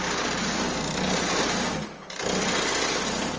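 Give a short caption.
Pullmax reciprocating metal-shaping machine running steadily and faintly with thumbnail shrinking dies, its ram working a sheet-metal panel to shrink the metal.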